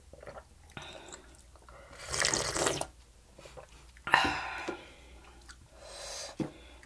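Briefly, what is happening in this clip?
Short slurping and sipping sounds of soup broth and soju.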